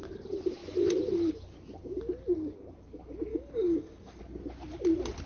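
Domestic pigeons cooing: a run of low coos that rise and fall in pitch, one after another about once a second, with a few faint clicks among them.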